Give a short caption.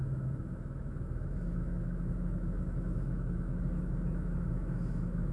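Car idling at a standstill, heard from inside the cabin.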